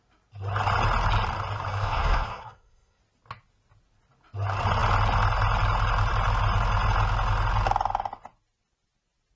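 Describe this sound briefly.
Łucznik KL.441 electric sewing machine running at speed while stitching a zigzag seam, in three runs.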